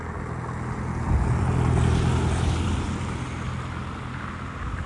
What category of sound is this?
Sound effects > Vehicles